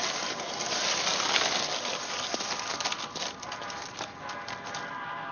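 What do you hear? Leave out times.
Skateboard wheels rolling over wet asphalt, a rough rumble with small clicks and crackles.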